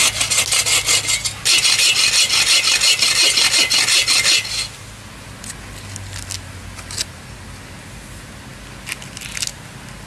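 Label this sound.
saw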